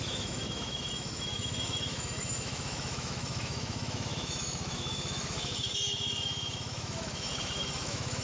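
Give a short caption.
Motorbike engine and road rumble while riding through busy street traffic, with the horns of surrounding vehicles honking in short beeps again and again.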